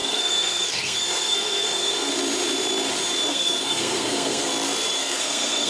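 Cordless drill running at high speed, a steady high-pitched motor whine, enlarging a hole in a brake-booster part so the brake-switch piece will fit. The speed dips for a moment about a second in, then comes straight back up.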